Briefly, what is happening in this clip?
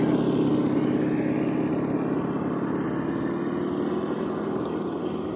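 RC crawler truck's onboard engine sound unit playing a steady simulated engine note as the truck drives, fading steadily as it moves away.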